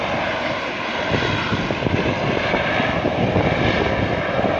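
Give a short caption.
De Havilland Canada DHC-8-300 (Dash 8) twin turboprop engines running as the aircraft rolls on the ground.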